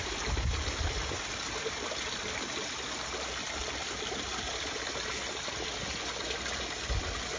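Shallow stream running steadily over stones, with a dull low thump about half a second in and another near the end.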